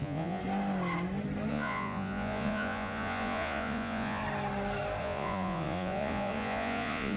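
Car engine held at high revs, with tyres skidding as the sedan spins in tight circles. The engine pitch climbs in the first second, holds high with a couple of small dips, and falls away near the end.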